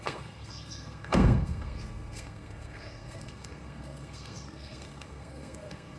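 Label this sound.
car door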